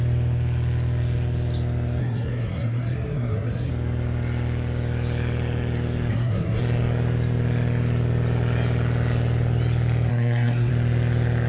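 A loud, steady, low machine hum, with birds chirping at intervals over it.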